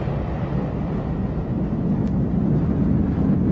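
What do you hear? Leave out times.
Ariane 5 rocket's two solid rocket boosters and main engine during ascent.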